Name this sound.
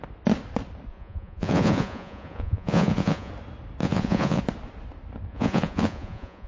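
fireworks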